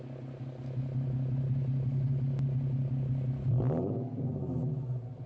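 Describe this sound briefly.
Infiniti Q50 3.7's 3.7-litre V6 running through a muffler-deleted exhaust: it idles steadily.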